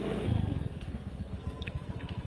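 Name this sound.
motorcycle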